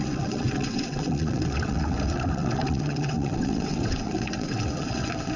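Water rushing and churning steadily, with a low hum underneath.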